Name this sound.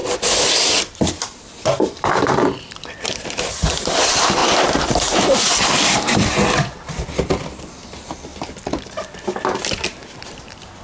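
packaging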